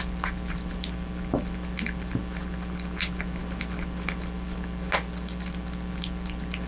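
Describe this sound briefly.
Thick two-part epoxy being stirred in a small mixing cup with a stick: faint sticky scraping with scattered light clicks and ticks. A steady low hum runs underneath.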